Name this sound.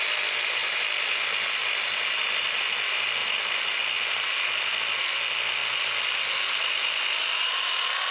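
power saw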